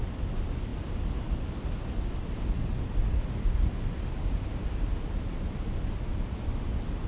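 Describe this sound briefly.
Steady rush of turbulent, foaming water churning at the foot of a concrete spillway wall.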